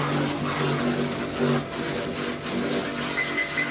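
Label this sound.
pressure washer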